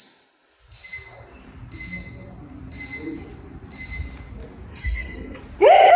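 Kitchen timer beeping, short high-pitched beeps about once a second: a kitchen timer going off. Near the end a loud, held pitched call comes in over it.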